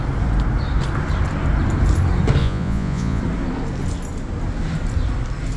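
Footsteps on a wooden floor with low rumble from the hand-held phone, scattered with small clicks and a few short high squeaks.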